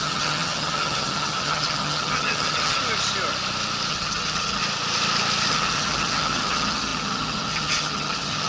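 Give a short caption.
Outboard motor with a water-jet drive running under load as an inflatable boat pushes upstream through shallow rapids, over the rush of water.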